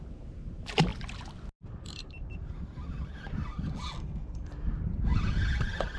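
Steady low rumble of wind buffeting an action camera's microphone, with a short sharp noise about a second in and the rumble growing louder near the end.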